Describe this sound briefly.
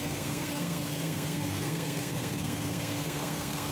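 Electric pressure washer spraying a wide fan of water onto bare skin and concrete: a steady, even hiss of water spray, with a steady low hum of the washer's motor running underneath.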